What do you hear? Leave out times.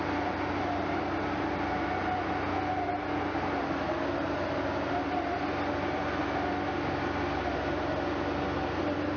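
Heavy construction machinery, crawler crane and piling rigs, running: a loud, continuous engine and hydraulic drone with a steady low hum and no distinct strikes.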